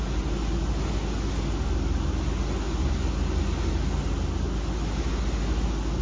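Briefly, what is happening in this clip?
Steady, loud rumble and rush of a ship underway with a pilot boat running alongside: engine drone mixed with churning water and wind.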